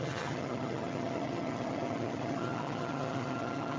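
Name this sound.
planer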